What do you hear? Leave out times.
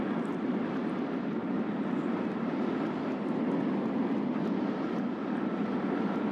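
Motorcycle engine running on the move.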